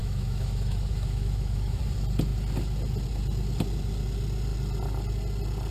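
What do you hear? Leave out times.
A steady low engine rumble that slowly grows quieter.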